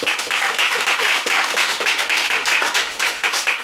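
Audience applauding, with the individual claps distinct.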